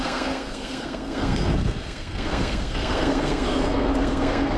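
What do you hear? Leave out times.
Mountain bike rolling fast along a dirt singletrack trail: steady tyre and rolling noise with knocks and rattles as the bike hits bumps.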